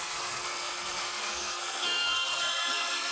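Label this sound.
milling spindle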